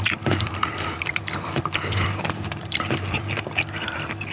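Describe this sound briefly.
Close-up chewing of a chicken momo dumpling, with soft crunches and irregular small mouth clicks.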